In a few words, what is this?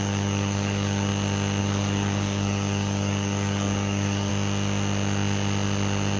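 mains hum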